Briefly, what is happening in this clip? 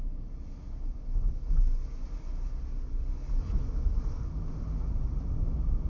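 A car driving slowly, heard from inside the cabin: the engine runs under a steady low road rumble.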